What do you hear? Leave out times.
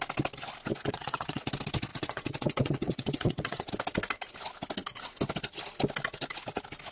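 A metal fork beats crumbled white cheese and eggs in a glass bowl, with rapid clicking and scraping of the fork against the glass.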